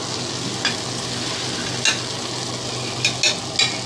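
Metal spatula clicking and scraping against a nonstick frying pan and a ceramic plate while spinach and egg are lifted onto the plate: sharp taps around one and two seconds in, then a quick run of three near the end. A faint sizzle from the still-hot pan runs underneath.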